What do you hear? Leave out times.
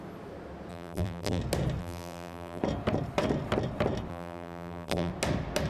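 Hammer tapping finishing nails through a wooden door casing into the door jamb.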